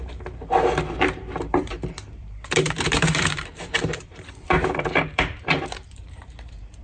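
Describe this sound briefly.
A deck of tarot cards shuffled and handled by hand: irregular rapid clicks, rustles and slaps of the cards, with a few sharper knocks.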